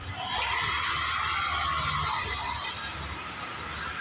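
A passing vehicle on the street: its noise swells about half a second in and fades away over the next two seconds.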